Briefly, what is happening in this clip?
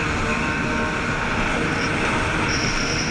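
Motorboat engine running steadily at speed, with the constant rush of water spray past the hull.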